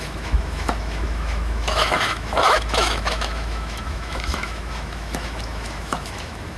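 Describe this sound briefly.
Hands squeezing and kneading wet grated coconut in a plastic strainer, making squelching and crunching sounds as coconut milk is pressed out into a steel pot.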